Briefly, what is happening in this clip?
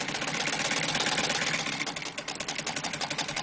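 Hand-crank Singer Model 66K sewing machine stitching.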